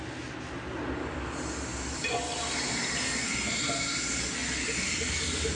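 Tap turned on and water streaming steadily from the spout into a sink, starting about a second in.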